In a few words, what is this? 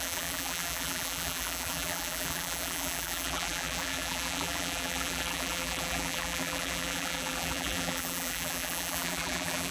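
sawmill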